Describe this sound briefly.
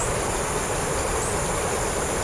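Steady high-pitched insect drone over a soft, even rush of flowing river water, with a few faint clicks.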